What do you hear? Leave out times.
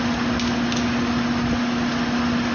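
Steady machinery drone with a constant low hum, unchanging throughout.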